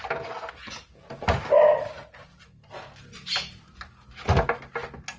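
A dog barking twice, over knocks and scraping from a large salted piauçu fish being turned and rubbed in a metal baking tray.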